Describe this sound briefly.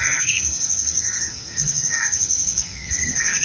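A steady, high-pitched insect trill, broken now and then by short gaps, with many short bird chirps and calls scattered through it.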